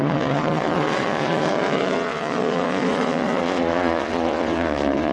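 North American T-6 Texans' Pratt & Whitney R-1340 nine-cylinder radial engines and propellers droning loudly as the formation dives and rolls overhead. The engine pitch bends and shifts as the aircraft pass.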